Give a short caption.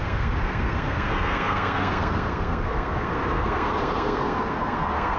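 Wind rumbling on the microphone of a bike-mounted action camera while riding, with road traffic swelling past a few times.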